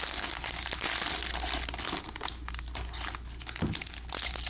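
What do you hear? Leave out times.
Cellophane-wrapped trading card packs crinkling and crackling in gloved hands as they are handled and stacked, in irregular rustles and sharp crackles.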